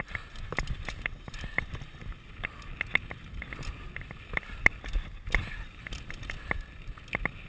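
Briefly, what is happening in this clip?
Mountain bike descending a rough dirt trail at speed: a constant clatter and rattle of the bike over bumps, with tyre and wind rumble, and a couple of heavier thumps from bigger bumps.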